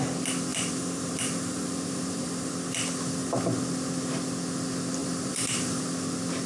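Scattered computer mouse clicks, sharp and short: a few single clicks in the first second and a half, one around three seconds, and quick double clicks near the end, over a faint steady hum.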